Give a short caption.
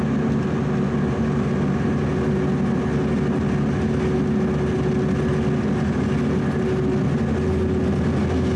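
Inside the passenger cabin of a 2010 MCI D4500CL highway coach cruising at freeway speed: its Cummins ISM inline-six diesel and Allison B500R automatic transmission running steadily with road noise, with a steady whine held throughout.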